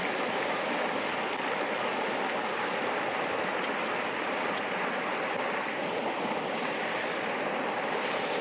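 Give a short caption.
Shallow mountain stream flowing over stones: a steady, even rush of water.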